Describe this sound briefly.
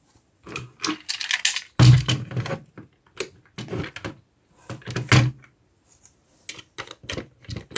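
Handling noise from a battery-operated plastic toy car: irregular clicks, knocks and rattles of the hollow plastic body and battery compartment as the batteries are handled and the car is turned over.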